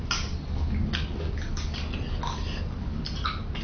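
Roasted salted pumpkin seeds being cracked open between the teeth by several people eating together. About ten faint, crisp cracks come at irregular intervals.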